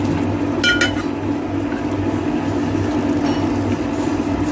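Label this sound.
ladle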